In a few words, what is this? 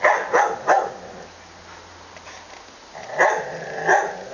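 dog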